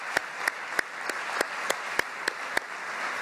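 Audience applauding, with one person's claps loud and close at about three a second that stop a little after two and a half seconds in while the rest of the applause carries on.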